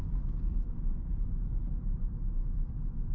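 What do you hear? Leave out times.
Cabin sound of a 2011 Skoda Octavia II with its 1.6-litre MPI four-cylinder petrol engine, driving: a steady low engine and road rumble, with a few faint clicks and knocks.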